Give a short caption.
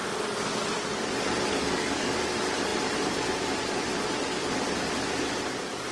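MLNJ20/15 combined rice mill running: a steady mechanical din of motors, fans and grain moving through the machine.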